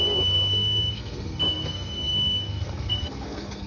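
High-pitched beep sounding three times: two long tones of about a second each, then a short one, over a low steady hum.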